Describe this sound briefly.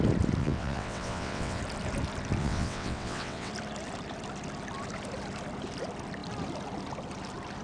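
Water lapping against the hull of a small boat.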